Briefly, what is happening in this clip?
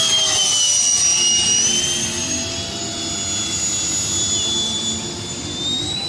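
70 mm electric ducted fan of a radio-controlled MiG-15 model jet in flight.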